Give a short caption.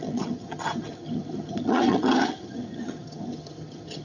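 A knife sawing through the crust of a freshly baked potato bread loaf.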